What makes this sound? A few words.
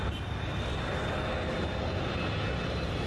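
jet airliner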